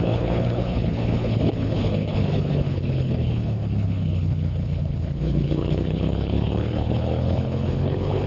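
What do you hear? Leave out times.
Suzuki SV650's V-twin engine pulling hard and easing off through a run of tight bends.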